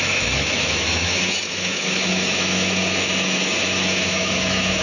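Engine of a crawler rice combine harvester running steadily under load while the machine is bogged down in deep paddy mud, on a tow chain. A steady low engine tone sets in about one and a half seconds in.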